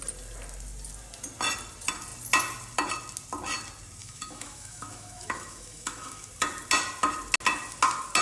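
Chopped garlic frying in a little oil in a pan, with a utensil scraping the pan as the garlic is stirred. The scrapes come irregularly and bunch closer together near the end.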